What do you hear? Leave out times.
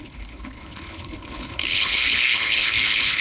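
Cinema VX2 cassette hub freewheeling on a BMX rear wheel.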